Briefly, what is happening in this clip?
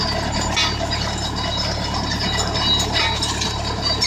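Mahindra Novo tractor's diesel engine running steadily under light load while it pulls a mulch-film laying machine.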